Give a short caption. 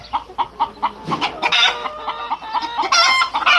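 A flock of hens clucking and squawking in a steady run of short calls. They are stirred up by a new rooster just added to the flock.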